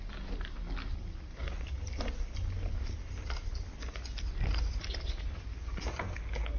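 Footsteps climbing stairs, heard as scattered irregular clicks and scuffs over a steady low rumble.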